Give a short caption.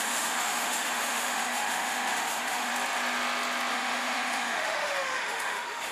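Electric mixer grinder (mixie) running at full speed, dry-grinding roasted mustard and fenugreek seeds with cinnamon and cloves to a fine powder.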